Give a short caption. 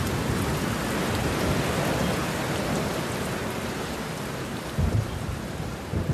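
A steady wash of rain-like noise slowly fading out.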